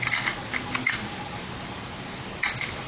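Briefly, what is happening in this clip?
Hands handling a model train set's parts and packaging: irregular light clicks and taps, about fifteen in all.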